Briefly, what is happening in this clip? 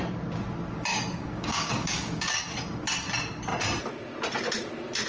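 Plastic containers and dishes clattering in a stainless steel sink as they are rinsed under a running kitchen tap.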